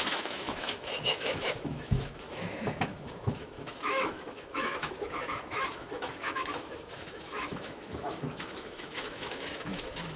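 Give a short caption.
Husky sniffing and rummaging around plastic dog houses and a crate, paws scuffing on gravel, with irregular scrapes and knocks.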